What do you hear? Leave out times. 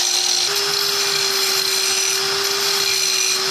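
Electric angle grinder grinding metal off a motorcycle's footpeg mounting bracket: a steady, high motor whine over a harsh grinding hiss.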